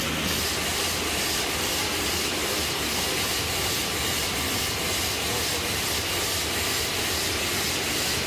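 Printing machine running steadily, a continuous mechanical hum and hiss with a faint even pulsing at first.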